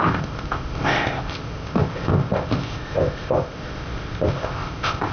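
Handling noise from a DJ player and its power cable being set up: about eight short knocks and clicks at irregular intervals, some with a brief dull ring, with light rustling of plastic wrap.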